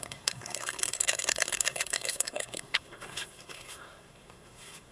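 Hand screwdriver driving a small screw through a metal keyhole hanger plate into wood: a fast run of clicks and ticks that stops about three seconds in. Faint paper rustling follows.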